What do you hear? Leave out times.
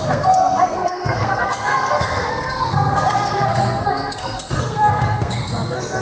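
Basketball bouncing on a hardwood gym floor during a game, with players' voices calling out, echoing in a large sports hall.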